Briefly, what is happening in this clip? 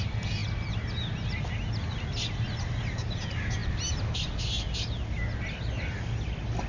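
Outdoor birds chirping and calling, many short quick chirps scattered throughout, over a steady low background rumble.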